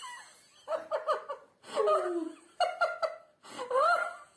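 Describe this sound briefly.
A young man laughing in about five separate bursts.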